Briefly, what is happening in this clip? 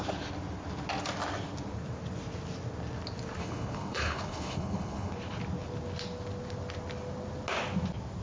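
Metal snap buttons on a tent-fabric wallet clicking.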